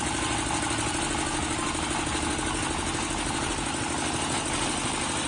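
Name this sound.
diesel engine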